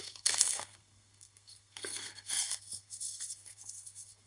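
Clear plastic packaging sleeve and paper card rustling and crinkling as Polaroid photos are pulled out of them. The sharper crackles come in the first second, followed by softer, scattered rustles.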